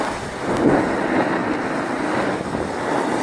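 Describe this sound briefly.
Skis sliding and scraping over packed snow through a series of turns, with wind rushing over the microphone; the hiss swells and dips from turn to turn.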